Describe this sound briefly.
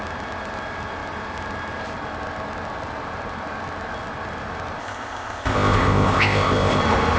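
A desktop laser cutter's fans run with a steady low hum and several steady tones.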